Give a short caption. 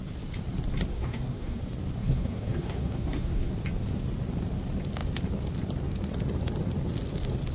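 Wood fire burning in a fireplace.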